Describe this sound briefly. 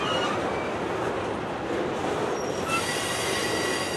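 Intermodal freight train rolling past, its flatcars loaded with highway trailers: a steady rumble of steel wheels on rail.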